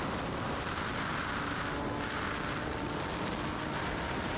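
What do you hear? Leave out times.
Kawasaki Ninja ZX-10R's inline-four engine running under way, half buried in loud wind rush on the microphone.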